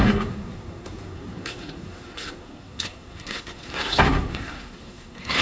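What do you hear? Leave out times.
Wooden pallet boards being tossed onto a loaded pickup bed.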